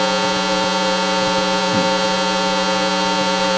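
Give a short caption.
Steady electrical mains hum: a constant buzz with many overtones, unchanging in level throughout.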